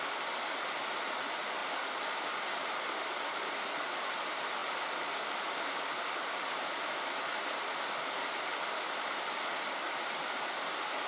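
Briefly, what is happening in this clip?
Steady rushing of a stream: an even, unbroken wash of water noise.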